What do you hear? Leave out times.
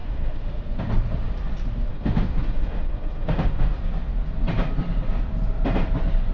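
JR West 221 series electric train running.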